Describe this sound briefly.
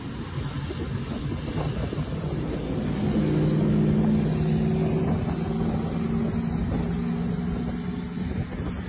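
Heavy military trucks in convoy driving past on a wet highway.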